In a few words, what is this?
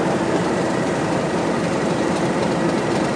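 diesel locomotive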